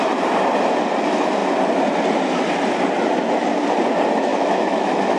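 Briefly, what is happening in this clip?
Passenger coaches of a steam-hauled train running past at speed, their wheels clattering over the rails.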